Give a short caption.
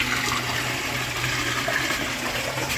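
Water trickling and bubbling in a glass goldfish tank, a steady hiss with a low motor-like hum.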